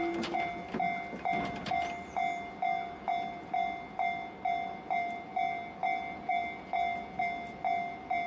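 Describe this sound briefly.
Container wagons of a freight train rolling past, wheels clattering over the rail joints with a few louder bursts.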